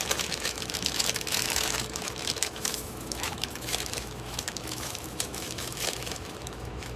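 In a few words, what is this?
plastic bag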